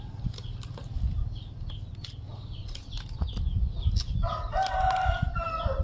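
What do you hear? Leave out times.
Rattan strands clicking and rustling as thin stakes are pushed and worked into a woven rattan basket.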